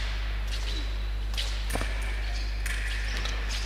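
Foil fencers' footwork on the piste in a sports hall: a few short scuffs and taps of shoes as they move back and forth in guard, over a steady low hum.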